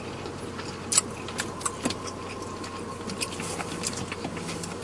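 Steady low hum inside a car's cabin, with scattered small clicks and crinkles from eating and from handling a plastic water bottle; the two sharpest clicks come about a second and two seconds in.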